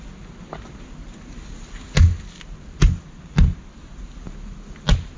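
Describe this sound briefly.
Flat stones clacking and knocking against each other and the ground as they are lifted from a pile and set down, about ten sharp separate knocks at uneven intervals.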